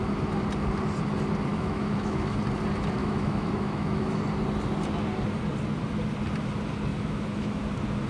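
Jet airliner taxiing, heard inside the cabin: the engines at taxi power give a steady hum over an even rushing noise, unchanging throughout.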